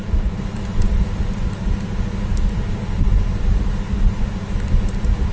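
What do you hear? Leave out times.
Steady low rumble of background noise through the recording, with a few faint, sharp clicks scattered through it.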